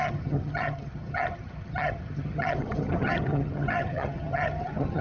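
Belgian Malinois-type dog doing a bark-and-hold at a protection-sport blind, barking steadily at the helper hidden inside. There are about nine evenly spaced barks, a little under two a second.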